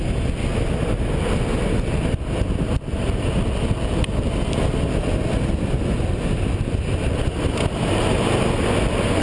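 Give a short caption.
Car driven hard through an autocross course, heard from a camera on its outside flank: the engine rises and falls in pitch under steady heavy wind rumble on the microphone and tyre noise.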